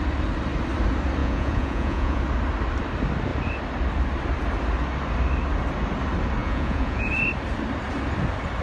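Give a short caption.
Korean Air Boeing 747's four jet engines at takeoff power during the takeoff roll, heard from a distance as a steady low rumble and hiss.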